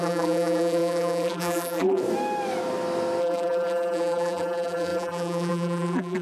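Hydraulic press running with a loud steady hum as its ram crushes an inflated spiked exercise ball. About two seconds in the ball's rubber gives a sharp snap and a short falling squeak as it buckles.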